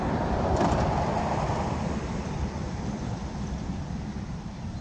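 Mobility scooter rolling along an asphalt street: a steady rumbling road noise that eases off gradually.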